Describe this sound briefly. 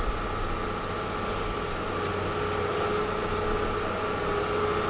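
Hitachi Zaxis 330LC excavator's diesel engine running under load as it digs and swings, with a steady high whine over the engine rumble.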